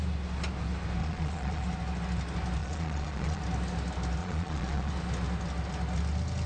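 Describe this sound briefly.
Ford FE V8 of a 1973 Ford F100 pickup running under way, heard from inside the cab. Its note steps lower and back up a few times as the truck changes speed.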